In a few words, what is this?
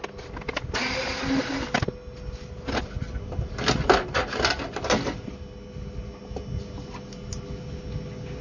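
electric screwdriver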